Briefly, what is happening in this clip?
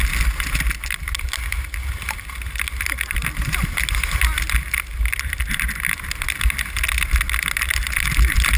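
Skis hissing and scraping over snow during a downhill run, with wind rumbling on the camera's microphone and scattered sharp clicks.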